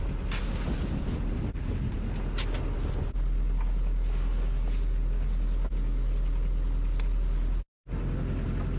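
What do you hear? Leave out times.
Small fishing boat's engine running under a heavy rumble of wind on the microphone.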